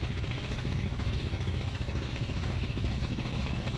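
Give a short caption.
Motor boat's engine running steadily under way, a low even drone with a rapid pulse, over a hiss of wind and water rushing past the hull.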